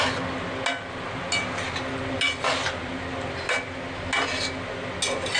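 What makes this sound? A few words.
spatula stirring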